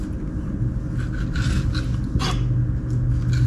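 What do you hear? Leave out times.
Filleting knife cutting and scraping through a sea perch fillet on a bamboo cutting board as the bones are cut out: a scatter of short scrapes and clicks.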